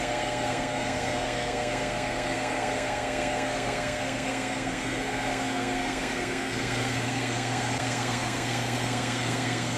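Steady low electrical hum, a little louder for a few seconds past the middle, with a single short click near the end.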